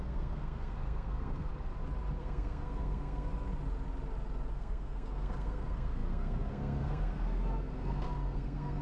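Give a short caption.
Steyr 9094 tractor running with a Trioliet feed mixer wagon while feeding out: a steady diesel engine note with a whine that glides up and down in pitch.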